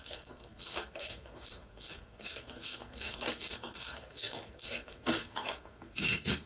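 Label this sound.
air filter cover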